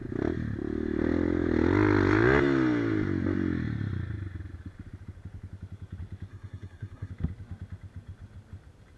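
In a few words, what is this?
dirt bike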